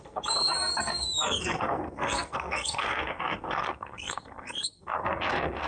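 Shepherd's whistle commands to a working sheepdog: one long held high note that falls away at its end, then two pairs of short rising notes.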